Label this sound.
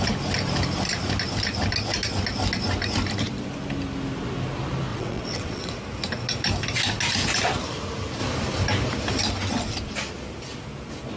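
hand drill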